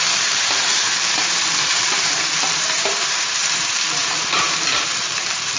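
Ground soya chunk paste frying in a little hot oil in a black kadai, a steady sizzle. A metal spoon clicks and scrapes now and then, sharpest about four and a half seconds in.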